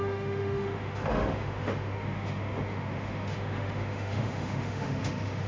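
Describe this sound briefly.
Guangri machine-room-less elevator car riding up with a steady low hum.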